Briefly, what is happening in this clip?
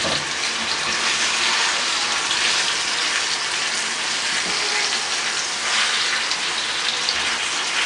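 Marinated rib-eye steaks sizzling in hot oil in a frying pan.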